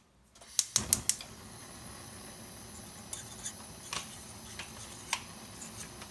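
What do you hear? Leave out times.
Wooden spatula stirring flour and water in a nonstick pot, with scattered light knocks and scrapes against the pan.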